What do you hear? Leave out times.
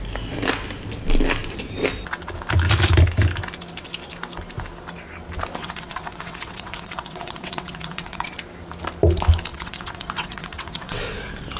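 Close-miked chewing of fried fast food: a steady run of small wet clicks and light crunches.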